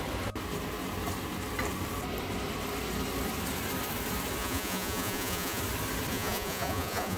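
Chopped onions and tomato purée sizzling in hot oil in a frying pan, a steady hiss.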